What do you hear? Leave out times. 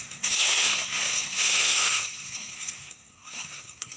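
Tall grass and reed stalks rustling and swishing as someone pushes through them, with stalks brushing close to the microphone.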